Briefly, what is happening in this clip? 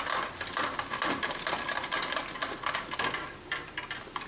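Lineman's pliers twisting two bare copper ground wires together.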